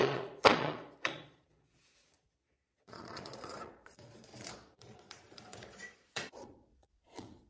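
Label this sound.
wood block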